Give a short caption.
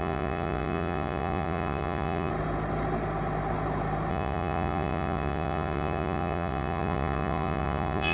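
Diesel engines of a JCB 3DX backhoe loader and a John Deere tractor running steadily together.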